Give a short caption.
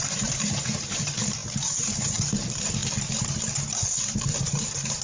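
Wire whisk beating batter in a stainless steel bowl.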